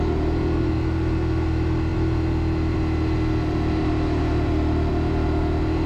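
Suzuki GSX-R125's single-cylinder four-stroke engine running at a steady engine speed, its pitch settling lower about the start and holding even throughout.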